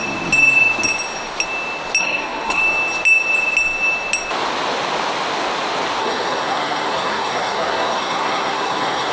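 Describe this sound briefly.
Steady rushing of a shallow mountain stream over rocks and gravel.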